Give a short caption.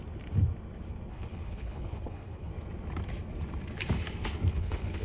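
Wind rumbling across the microphone.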